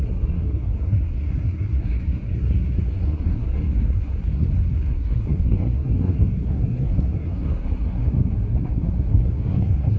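Wind noise on the microphone over a KTM 500 motorcycle's single-cylinder engine running steadily while riding.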